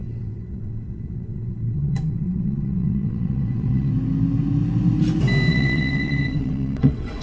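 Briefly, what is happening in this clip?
Cosori air fryer on its burn-off test run: clunks of the basket being handled, two short beeps from the control panel.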